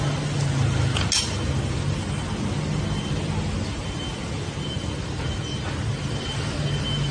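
Low, steady rumble of background noise, with one sharp click about a second in and a faint thin high tone in the second half.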